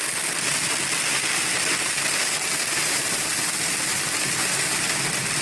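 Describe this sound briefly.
Steady noise inside a car's cabin driving in heavy rain: rain hitting the roof and windshield, mixed with wet tyre noise and the car's engine.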